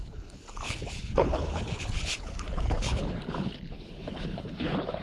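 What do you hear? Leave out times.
Sea water splashing and lapping against a kayak's hull as it is paddled, with wind buffeting the microphone.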